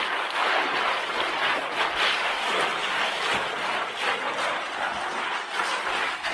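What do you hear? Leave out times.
Continuous water splashing and sloshing as a mesh net bag of shellfish is dunked and shaken in shallow water to rinse the catch.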